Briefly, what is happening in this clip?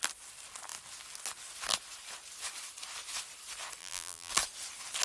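Common warthog cropping and chewing grass: faint, irregular tearing crunches.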